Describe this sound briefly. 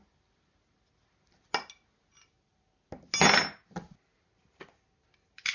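Handling of old iron skeleton keys and tools on a table: a soft knock, a click.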